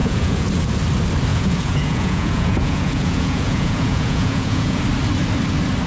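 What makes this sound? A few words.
combine harvester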